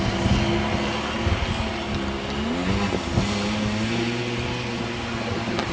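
Small snowmobile engines running, with the engine pitch rising and then dipping about two and a half seconds in as the throttle is worked.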